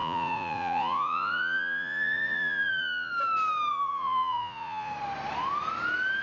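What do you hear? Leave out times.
Fire apparatus siren wailing. Each cycle rises quickly in pitch.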